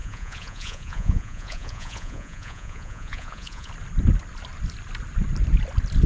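Canoe paddle strokes in calm creek water: splashing and dripping as the blade enters and leaves the water, with wind rumbling on the microphone in gusts, strongest from about four seconds in.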